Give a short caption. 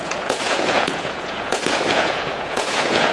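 Piromax PXC215 'Motion', a 100-shot 20 mm firework battery, firing.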